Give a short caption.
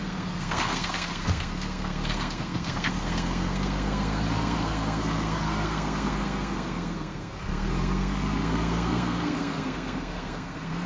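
JCB 3DX backhoe loader's diesel engine working under load, revving up and falling back over and over as the loader digs and lifts.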